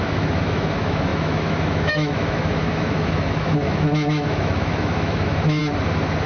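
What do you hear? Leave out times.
Bus engine running steadily, heard from inside the cabin.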